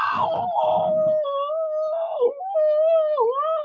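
A man's voice holding one long, high vocal note, mostly steady in pitch, with two brief downward dips in the second half before it ends at the close.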